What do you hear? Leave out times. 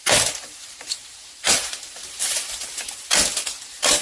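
A blade chopping into bamboo.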